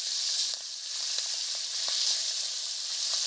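Whole pabda fish frying in hot mustard oil in a kadai: a steady sizzle with scattered small pops.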